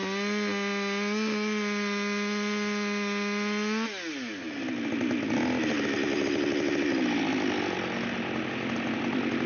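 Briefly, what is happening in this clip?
Gas chainsaw bucking logs at high revs.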